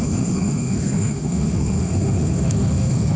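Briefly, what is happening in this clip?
Boeing 737 jet engines at takeoff thrust as the airliner climbs away: a loud, steady, low rumble.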